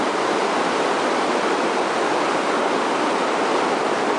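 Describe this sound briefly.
Swollen, muddy river rushing over rocks in white-water rapids: a loud, steady rush of water with no breaks.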